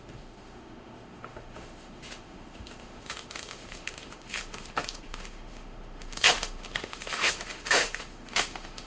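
Foil trading-card pack wrapper crinkling and crackling as fingers work it open. Faint at first, then a string of sharp crinkles from about halfway through.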